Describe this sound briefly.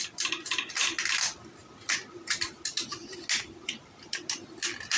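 Electrical wire being bent and twisted by hand: a faint run of short, irregular clicks and scratches.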